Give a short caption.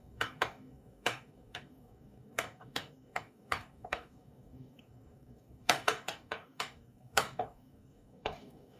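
Metal spoon tapping and scraping as thick batter is spooned and spread onto the plates of an electric waffle maker: sharp, irregular clicks in several quick clusters.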